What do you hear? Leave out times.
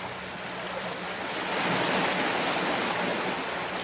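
Sea surf washing against a rocky shore, swelling and ebbing slowly as each wave comes in.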